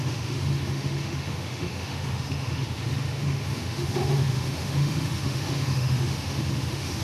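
Boiled chickpeas and onions sizzling and bubbling gently in hot oil in an aluminium kadhai, with a steady low hum underneath.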